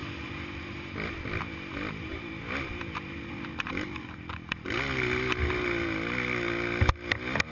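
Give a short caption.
Honda CRF230 dirt bike's single-cylinder four-stroke engine being ridden, revving up and dropping back over and over as the throttle opens and closes.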